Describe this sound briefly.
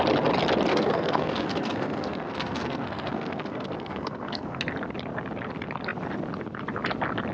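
Mercury Optimax outboard running a boat at speed, heard under heavy wind buffeting on the microphone and rushing water.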